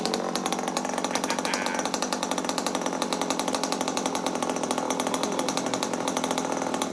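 Stock Zenoah G290 two-stroke engine of a 1/5-scale Primal RC dragster idling steadily on its first run, just pull-started with a single pull and left unthrottled, through its smooth-sounding stock pipe. It cuts off suddenly near the end.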